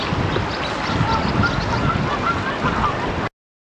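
Geese honking several times over a steady rush of wind noise. All sound cuts off suddenly near the end.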